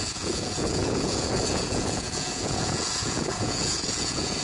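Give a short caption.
Small steam locomotive, Klondike Kate, hissing as steam blows out low at its front, with strong wind buffeting the microphone; the noise swells and eases several times.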